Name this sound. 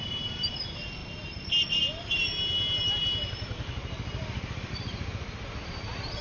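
motorcycle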